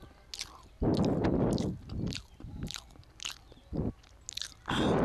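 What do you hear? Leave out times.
Close-miked eating: biting and chewing with many short, sharp mouth clicks.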